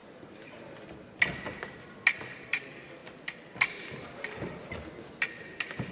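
Foil blades clashing in an exchange: about seven sharp, ringing metallic clicks in quick irregular succession, starting about one and a half seconds in, with duller thuds of footwork on the piste among them.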